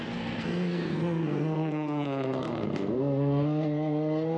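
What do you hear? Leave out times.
Rally cars at full throttle on a gravel forest stage, one pass after another. The engine note climbs and drops through gear changes and lifts.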